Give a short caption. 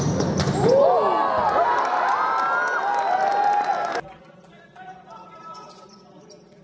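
Futsal match in a sports hall: the ball being struck on the court and players calling out, echoing in the hall.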